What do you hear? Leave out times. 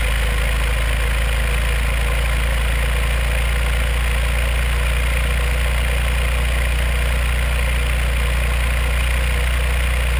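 Wind rushing over a GoPro camera falling from a small airplane and spinning through the air.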